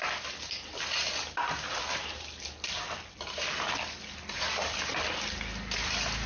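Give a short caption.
A hand mixing raw mutton with yogurt, spices, onions and herbs inside a metal pressure cooker: wet stirring with irregular knocks and clinks against the side of the pot.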